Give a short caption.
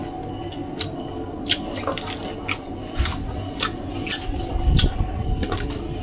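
Eating sounds of roast duck being chewed and pulled apart by hand: scattered small clicks and crunches.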